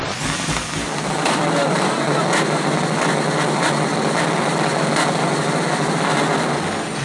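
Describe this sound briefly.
Semi-truck diesel engines running loud and steady at high revs through tall straight exhaust stacks, under heavy throttle.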